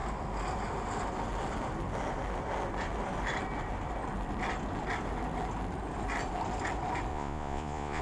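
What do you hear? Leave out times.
Ganz ICS articulated tram pulling away and rolling over curved track and switches.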